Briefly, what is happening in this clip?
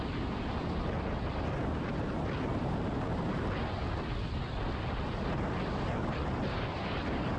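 Wind buffeting the helmet-mounted camera's microphone while riding an electric scooter at speed: a steady, loud rushing noise with no breaks.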